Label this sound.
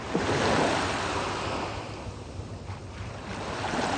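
ocean waves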